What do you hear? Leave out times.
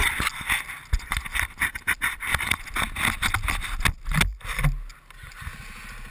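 Enduro dirt bike engine running and revving up and down as it is ridden along a rough trail, heard from a helmet-mounted camera.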